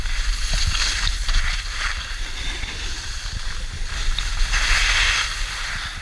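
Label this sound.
snow sliding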